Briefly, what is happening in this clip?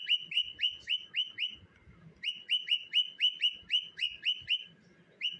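Cockatiel singing.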